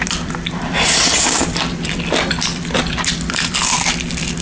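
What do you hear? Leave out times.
Close-miked eating of oven-fried chicken wings: irregular crisp crunches as the skin is bitten, with wet chewing between them. A faint steady hum runs underneath.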